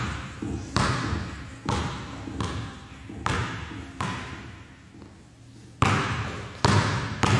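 Basketball bouncing on a gym floor: about ten separate thuds at uneven spacing, each echoing through the large hall.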